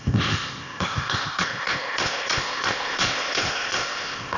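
A steel feed-shaft assembly being driven down onto its shaft: a run of about ten sharp metal taps, about three a second, to seat a gear piece, with two more taps near the end.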